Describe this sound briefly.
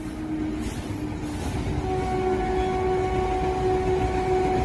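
Passing train rumbling steadily along the track while its horn sounds a held chord several times.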